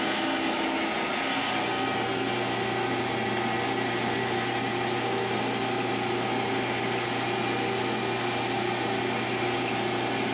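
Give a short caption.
Benchtop metal lathe running steadily at 720 RPM while a number 14 twist drill in a tailstock drill chuck is fed through a spinning steel workpiece; an even motor-and-gear hum.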